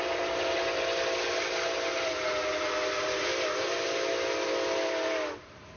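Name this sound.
steam locomotive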